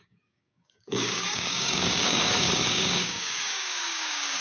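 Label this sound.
electric drill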